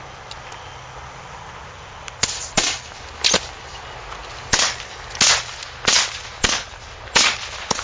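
Feistel Knallfrosch B, an old German jumping-jack firecracker loaded with flash powder, going off as a string of about ten sharp bangs. The bangs start about two and a half seconds in and come roughly half a second to a second apart, each with a short echo.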